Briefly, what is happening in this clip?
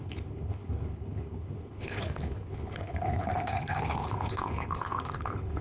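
Watermelon smoothie poured from a blender jug into a tall glass over ice cubes, the pouring note rising in pitch as the glass fills, with ice clinking against the glass.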